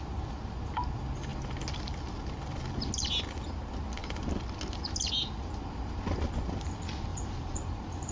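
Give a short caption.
Black-capped chickadees at a birdbath.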